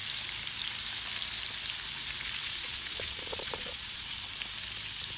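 Flour-dredged sardines frying in oil in a pan over a wood fire, a steady sizzle.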